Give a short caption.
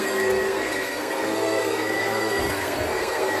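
Oreck XL upright vacuum cleaner running steadily, a constant rushing with a high steady whine, as it is pushed over floor mats.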